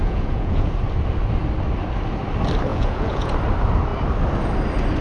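Steady wind buffeting a GoPro's microphone while cycling along a city street, over a low rumble of road and traffic noise, with a few faint clicks.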